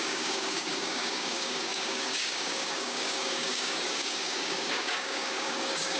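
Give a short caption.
DAMA DMD-1640 two-spindle CNC drilling machine running.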